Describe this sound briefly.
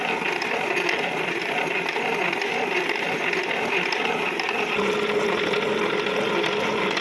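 Lathe with a milling attachment running, its toothed disc cutter cutting the helical thread of a worm shaft under coolant.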